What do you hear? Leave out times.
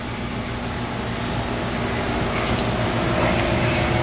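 Cordless impact wrench hammering in long runs, backing out the bolts of an electric motor's lower end bell.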